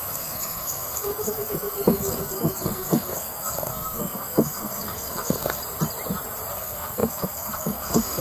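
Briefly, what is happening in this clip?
Insects chirping, cricket-like, with short high chirps repeated over and over above a steady soft hiss. Faint scattered clicks sound now and then.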